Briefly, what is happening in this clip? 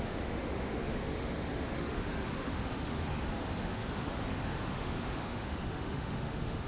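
Waterfall plunging down a rock face into a pool: a steady rush of falling water.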